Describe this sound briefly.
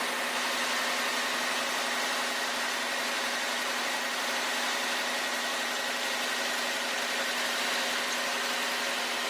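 2000 Honda Accord's four-cylinder engine idling steadily, heard from under the hood near its newly installed exhaust headers.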